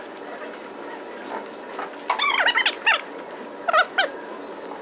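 Short, wavering, high-pitched animal calls, a cluster about two seconds in and another brief one about four seconds in, over faint room tone.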